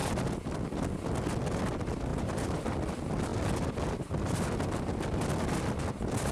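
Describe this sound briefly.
Heavy wind buffeting the microphone held out of a fast-moving express train's window, in uneven gusts, over the steady rumble of the LHB coach running on the rails.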